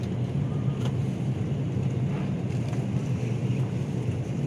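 Steady low drone of an airliner passenger cabin, with a couple of faint knocks.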